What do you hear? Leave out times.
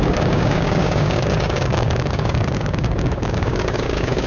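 Rocket engines and solid boosters at liftoff.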